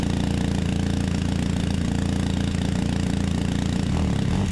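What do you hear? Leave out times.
BMW R1250GS Adventure's boxer twin idling steadily through a GRmoto slip-on exhaust.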